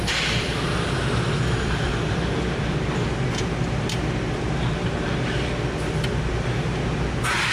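Steady low workshop hum with a few light clicks and a short scraping rustle near the end, as a brake caliper is handled and worked over its new pads.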